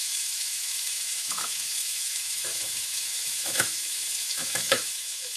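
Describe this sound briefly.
Sliced onions sizzling steadily in oil in a frying pan, with a few short sharp knocks of a knife cutting celery stalks.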